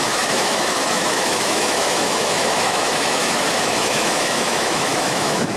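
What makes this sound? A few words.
wind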